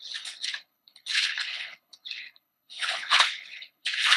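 Bible pages being turned while looking for a passage: several short, dry papery rustles, one after another.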